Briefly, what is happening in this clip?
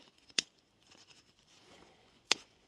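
Small firewood being worked by hand.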